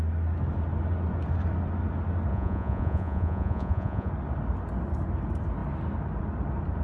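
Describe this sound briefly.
Steady low road and engine rumble inside a car following a fire engine.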